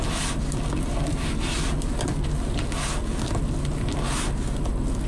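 Deco mesh rustling and crinkling in soft swishes as it is gathered and scrunched by hand into ruffles, with a few light ticks, over a steady low hum.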